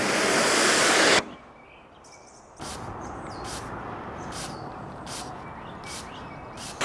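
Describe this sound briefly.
Water jet from a hose spray gun rinsing a car's paintwork: a loud, even hiss that starts and stops several times as the trigger is pressed and released. In the quieter gaps there are short clicks.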